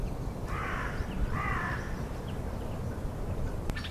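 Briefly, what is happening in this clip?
A crow cawing, harsh calls mostly in pairs that come several times, over scattered high, thin chirps of small songbirds and a steady low rumble.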